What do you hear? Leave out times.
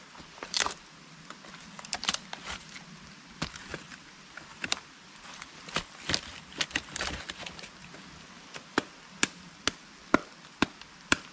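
Firewood being split by hand.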